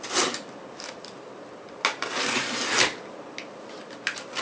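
A small blade slitting the packing tape on a cardboard shipping box: a short rasping cut, then a longer cut of about a second, then a few quick scrapes near the end as the tape and flaps give.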